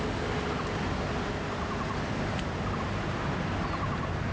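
Steady loud rushing noise with a faint low hum. A short chirp of four or five quick notes repeats about once a second.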